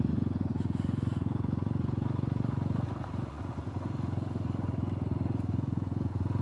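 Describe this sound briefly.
Royal Enfield Himalayan's single-cylinder engine running under way, a low steady exhaust note that eases off and picks up again with the throttle several times.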